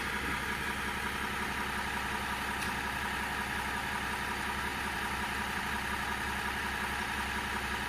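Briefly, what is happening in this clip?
A fire truck's diesel engine runs steadily.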